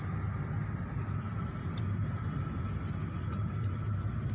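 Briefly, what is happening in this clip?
Car interior noise while driving: a steady low drone of engine and tyres heard from inside the cabin.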